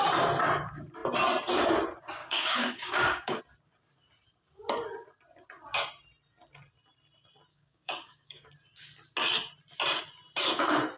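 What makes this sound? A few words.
spatula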